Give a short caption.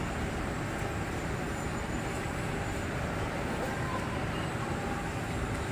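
Steady quayside rumble and hiss beside a moored passenger ship, heaviest in the low range, with a faint steady hum.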